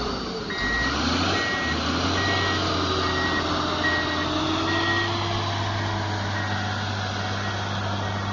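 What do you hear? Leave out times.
Tracked snow groomer's diesel engine running under load.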